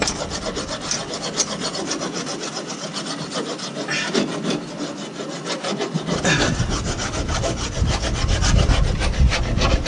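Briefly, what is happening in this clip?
Rasping, scraping strokes of hand filing on metal at the rear brake caliper, taking it down so the wheel clears it.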